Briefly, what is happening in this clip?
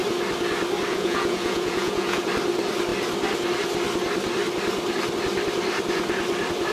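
Bandsaw running with a steady hum while it cuts a maple strip into small blocks, one after another.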